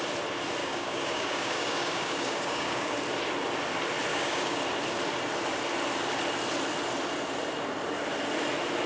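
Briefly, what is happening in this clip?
CAT Lexion combine harvesting corn: its engine and threshing machinery give a steady drone with a few held hums.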